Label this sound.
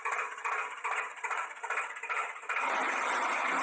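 tractor engine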